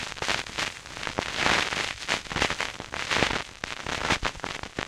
VINYL NOISES 3
vinyl record noise
quasi